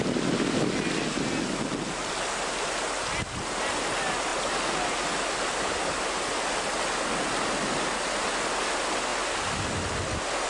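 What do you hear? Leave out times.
Steady rush of whitewater rapids.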